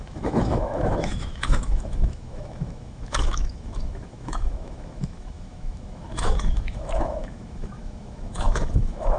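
Artificial fishing lure being twitched and reeled back across calm water, giving short splashy clicks at irregular intervals about a second apart over a faint steady background.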